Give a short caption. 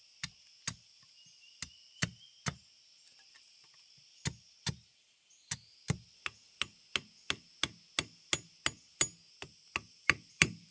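Repeated hammering blows on a stake being driven into a packed clay bank.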